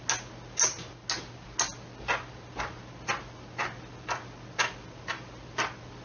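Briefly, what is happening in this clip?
Small push-pull solenoids clicking as they are fired in sequence by a MOSFET driver board.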